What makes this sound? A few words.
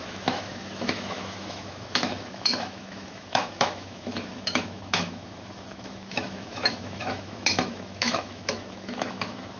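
stirring pot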